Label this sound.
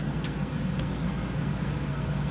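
ratcheting wrench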